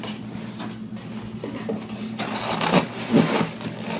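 Styrofoam packing and cardboard rubbing and scraping as a boxed stand mixer is slid out of its box, with a few soft knocks.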